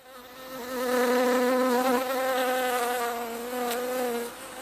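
A bee buzzing: one steady, slightly wavering hum that swells in over the first second and drops away after about four and a half seconds.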